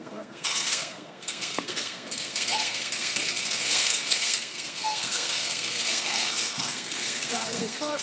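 Shopping cart being pushed: its wire basket and wheels rattle and clatter continuously, starting under a second in.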